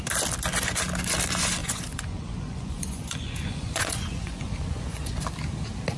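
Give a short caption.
A small metal garden scoop digging and scraping in a plastic pot of white gravel, the stones clinking and rattling in short clusters.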